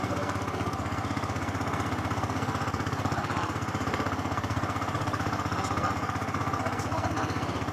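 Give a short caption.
A small boat's engine running steadily under way, a loud, even, rapidly pulsing drone with no change in speed.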